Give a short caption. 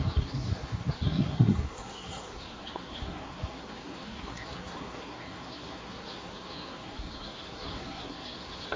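Outdoor ambience at a busy honeybee hive entrance: a faint steady hum, with small birds chirping now and then.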